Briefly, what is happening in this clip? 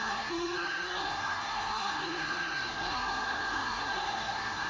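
Sportbike engine at racing speed.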